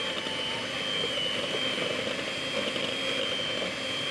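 Electric hand mixer running steadily at its lowest speed with a constant high-pitched motor whine, its beaters churning flour and water into dough in a glass bowl.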